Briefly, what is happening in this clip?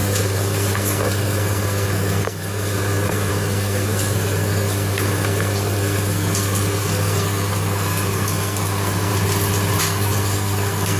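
Saltwater reef aquarium with sump running: a steady pump hum under bubbling, trickling water, with a few faint clicks.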